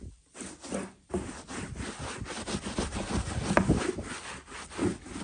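Small hand brush scrubbing velour sofa upholstery in quick back-and-forth strokes, working in a sprayed-on carpet cleaner. The strokes come in short bursts at first and run on almost without a break from about a second in.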